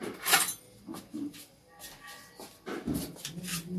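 Kitchenware being handled: a run of sharp clicks and knocks as steel dishes and utensils are moved about, the loudest about half a second in. Near the end a low drawn-out voiced sound begins.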